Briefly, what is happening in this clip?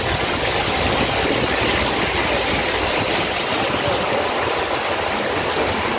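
Steady rushing and splashing of muddy floodwater as a vehicle drives through it where it covers the road.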